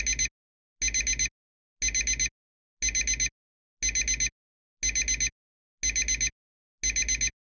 Sound effects > Objects / House appliances
BEEPTimer-Samsung Galaxy Smartphone, CU Alarm Clock Nicholas Judy TDC
A timer or alarm clock beeping.
alarm, beeping, clock, Phone-recording, timer, times-up, wake-up